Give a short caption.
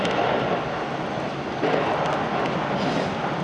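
Steady running noise inside a 373 series electric train at speed: wheels on rail and body rumble through the passenger cabin, with a few short knocks scattered through it.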